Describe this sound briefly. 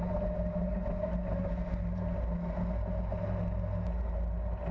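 A tank's engine running steadily as the tank drives through the streets: a loud, even drone with a constant higher-pitched hum over the low rumble.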